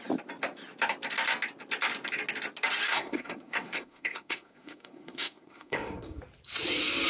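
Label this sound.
cordless drill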